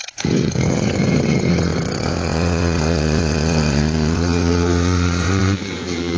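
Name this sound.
brush cutter engine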